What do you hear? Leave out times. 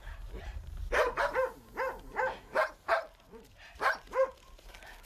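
Dogs barking.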